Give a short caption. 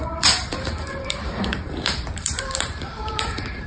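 Plastic L.O.L. Surprise ball shell and wrapping handled and picked open by small fingers: a scatter of sharp clicks and light rustles.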